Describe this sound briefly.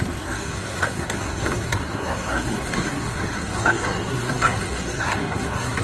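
Red wine jus simmering in a frying pan, with small bubbling pops and a spoon stirring through it. The sauce is reducing and almost ready.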